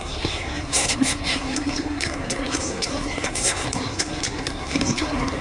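Wet smacking and chewing of someone eating oily curry and rice: many short, irregular clicks and smacks over a faint steady hum.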